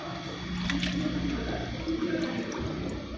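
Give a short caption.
Water pouring and splashing into a tub as a tray of freshwater pearl mussels is submerged.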